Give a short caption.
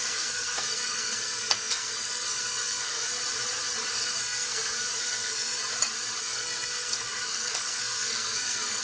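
KitchenAid 575-watt stand mixer running steadily on speed 2, its dough hook kneading bread dough in the steel bowl.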